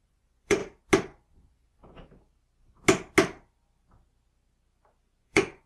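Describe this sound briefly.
Hammer tapping a punch to drive lead shot into an unused lube hole of a steel bullet-sizing die held in a vise.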